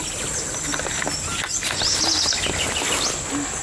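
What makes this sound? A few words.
fish splash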